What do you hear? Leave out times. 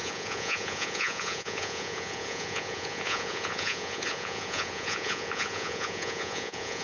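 Wooden spatula stirring and scraping dried anchovies and pecans in a frying pan, a busy stream of small clicks and rustles over a steady background hiss.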